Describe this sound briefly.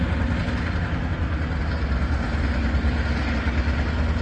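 Freight diesel locomotives running as they pull past, a steady low engine rumble that holds even throughout.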